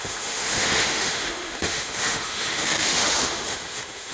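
Rain-fly tarp fabric rustling and swishing as it is slid out of its sleeve and spread along the ridgeline by hand, with one sharp click just before the middle.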